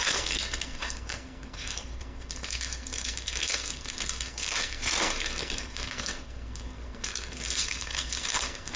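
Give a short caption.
Foil trading-card pack wrappers crinkling and tearing as Topps Chrome Jumbo packs are ripped open and the cards handled.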